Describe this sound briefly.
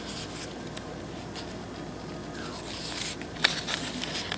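Sheets of origami paper being folded and creased by hand: irregular crinkling and rustling.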